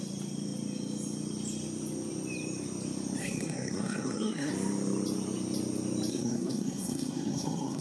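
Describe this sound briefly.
Insects, crickets or the like, droning steadily in high continuous tones.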